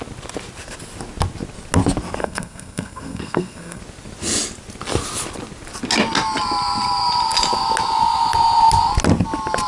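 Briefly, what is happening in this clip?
Handling noise: scattered sharp clicks and knocks as the camera is moved about over a wooden toy railway layout.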